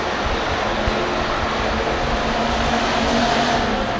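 Hobby stock race cars' V8 engines running together as the pack races around a dirt oval: a steady engine din that grows a little louder in the second half.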